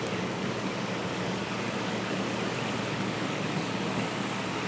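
Steady rushing noise of heavy rain and floodwater, even and unbroken, with a faint low hum under it.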